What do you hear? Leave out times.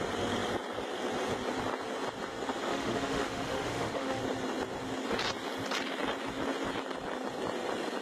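Single-cylinder ATV engine running at a steady pace, its note held level under a rushing haze of road and wind noise.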